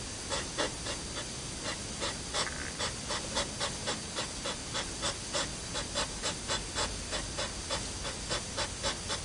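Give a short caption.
Hedgehog huffing.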